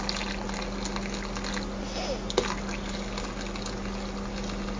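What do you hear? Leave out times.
Hot distilled water being poured into a container on a kitchen scale: a steady run of liquid with a few small clicks, over a constant low hum.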